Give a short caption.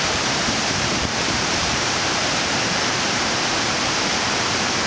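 Steady, full rush of a river in spring flood pouring over a waterfall and through rapids.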